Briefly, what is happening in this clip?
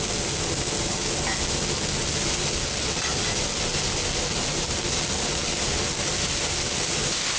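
Food sizzling on a hot teppanyaki griddle as a steady hiss.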